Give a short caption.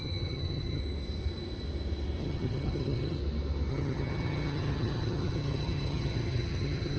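A Greater Anglia Class 755 passenger train pulls into the platform. Its low running rumble grows steadily louder as it comes close.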